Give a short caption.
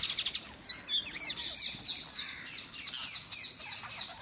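A large flock of rose-ringed parakeets: bursts of wing flapping as birds land and take off, mixed with many shrill, repeated screeching calls.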